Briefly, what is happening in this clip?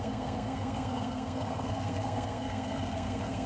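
Hot-rodded Chevy II Nova's engine idling with a steady, low rumble.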